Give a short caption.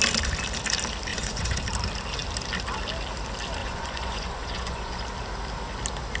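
Water pouring from a stainless steel kettle's spout into a metal cup, a thin stream splashing and trickling into the filling cup.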